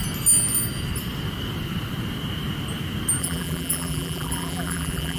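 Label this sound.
wind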